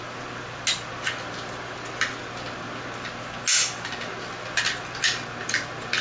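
Irregular clicks and knocks of hard plastic Beyblade launcher and grip parts being handled and fitted together, about a dozen, the loudest a sharp snap about halfway through.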